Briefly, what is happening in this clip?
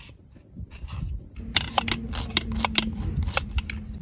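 Kitchen knife chopping onion and tomato on a steel plate.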